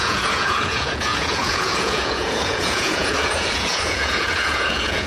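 A freight train's cars rolling past: steady noise of steel wheels on the rails, with a few sharp clicks.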